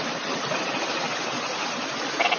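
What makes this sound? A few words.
frog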